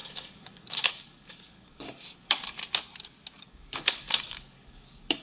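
Hard plastic Nerf attachments (a scope and a barrel extension) clicking and snapping onto a Nerf Stryfe blaster's rail and muzzle: a run of irregular sharp plastic clicks, some in quick pairs, with handling rattle between them.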